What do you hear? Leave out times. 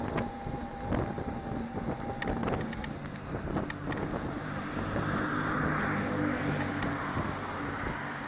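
Riding noise from an electric unicycle on a pavement path: wind on the camera microphone, many short knocks and rattles from bumps in the surface, and a steady high whine.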